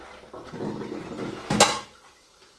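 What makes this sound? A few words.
electric kettle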